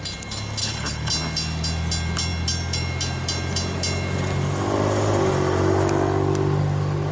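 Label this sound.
crossing bell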